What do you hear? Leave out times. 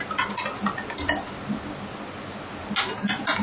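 Typing on a computer keyboard: quick runs of key clicks.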